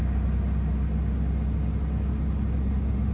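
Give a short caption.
Log truck's diesel engine droning steadily in the cab while driving, with road noise.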